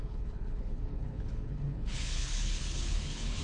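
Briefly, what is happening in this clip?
Coach bus engine running with a steady low rumble as the bus pulls away.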